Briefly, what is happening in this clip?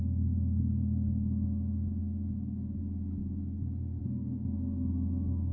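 Chiron gong played continuously with a mallet: a deep hum under many shimmering ringing overtones, swelling and easing in slow waves.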